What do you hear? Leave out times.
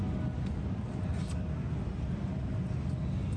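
A steady low rumble with no breaks, with faint thin tones in the background.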